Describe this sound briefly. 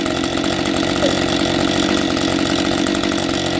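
Husqvarna 550 XP two-stroke chainsaw running in free air, not cutting.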